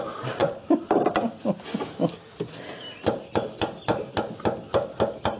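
A hammer handle tapping a retaining clip down onto the hydraulic clutch hose fitting of a 2001 Ford Escape: a series of irregular sharp taps, about two or three a second, coming faster in the second half.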